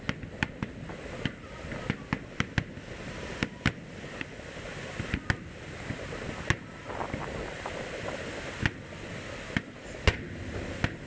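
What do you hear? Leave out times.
Fireworks display.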